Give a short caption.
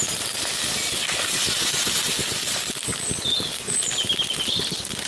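Pot of gania fish curry simmering, with faint, irregular pops and crackles throughout. Birds chirp briefly now and then.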